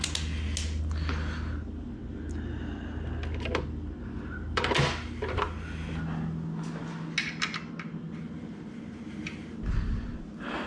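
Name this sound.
torque wrench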